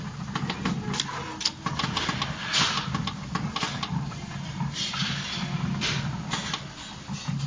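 Automatic multi-colour PVC dispensing machine running: a steady low hum with frequent sharp clicks, and two short hisses about three and five to six seconds in.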